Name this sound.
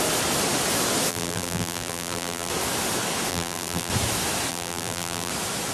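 noise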